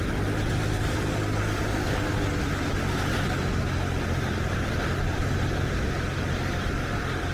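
Caspian Sea surf washing onto a sandy beach: a steady low rumble with a hiss of water over it.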